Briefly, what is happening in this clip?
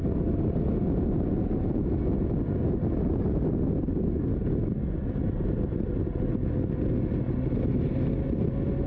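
Caterham Seven race car's engine at racing speed heard from the open cockpit, buried under heavy wind buffeting on the microphone; its note rises several times as it accelerates out of corners.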